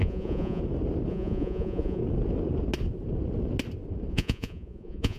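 Shotguns firing from a duck blind: about five sharp reports from more than one gun, starting about halfway in and coming close together over two to three seconds. Before and under the shots, heavy wind buffets the microphone.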